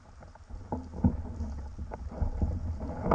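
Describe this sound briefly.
Underwater recording from a freediver's camera during the ascent: a steady low water rumble with scattered knocks and clicks and a few short rushes of water.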